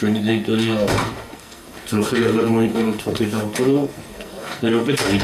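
A man speaking in a small room, broken by two sharp knocks or clicks, one about a second in and one near the end.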